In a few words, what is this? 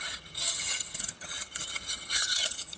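paper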